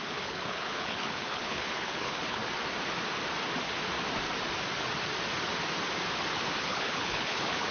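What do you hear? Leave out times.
A waterfall and the creek below it rushing steadily over rocks.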